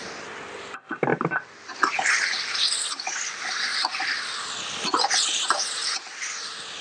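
Sauce sizzling and bubbling in a steel wok as fried fish pieces go in and are stirred, with a metal spatula scraping and clinking against the wok several times.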